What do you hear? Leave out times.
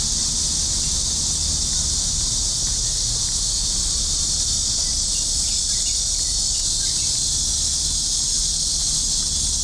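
Cicadas droning in a steady, high-pitched chorus over a low, steady rumble.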